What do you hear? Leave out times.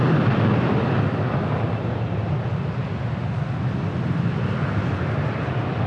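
Airbus A321-200 jet engines at takeoff power.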